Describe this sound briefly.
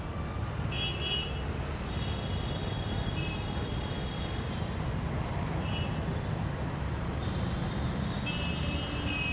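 Heavy road traffic running steadily.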